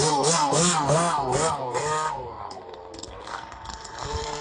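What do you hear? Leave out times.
Small two-stroke gas engine of a large-scale RC dragster. It runs steadily.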